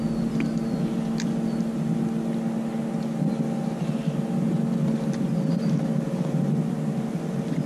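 Steady low hum of a boat's motor, holding one pitch, with a few faint ticks and short high chirps over it.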